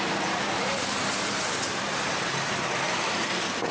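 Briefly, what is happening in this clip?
Steady hiss of passing road traffic, with a faint voice in the background.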